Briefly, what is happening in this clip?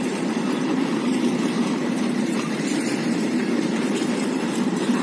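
Freight train of flat wagons rolling past at close range: a steady rumble with the clatter and clicks of wheels over the rails.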